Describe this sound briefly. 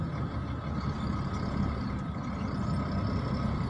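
Tractor-trailer truck's diesel engine running steadily.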